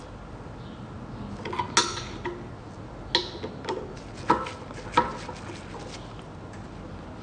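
Screwdriver clicking and clinking against the terminal screws of an air compressor's pressure switch, a handful of sharp metal taps, the loudest about two seconds in.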